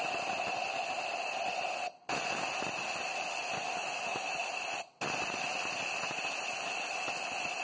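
Compressed-air blow gun hissing steadily into a motorcycle cylinder head's intake port, with a steady whistle over the hiss and two short breaks where the air is let off, about one and a half and four and a half seconds in. It is an air leak test of the freshly lapped intake valve, and the valve holds without leaking.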